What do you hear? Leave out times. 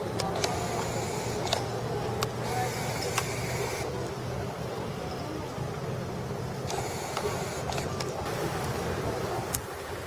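Outdoor seaside ambience.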